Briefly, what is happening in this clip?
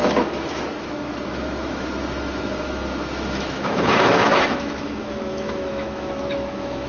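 An excavator running with a steady machine whine while its Atlas Copco DP 2800 demolition pulveriser crushes concrete.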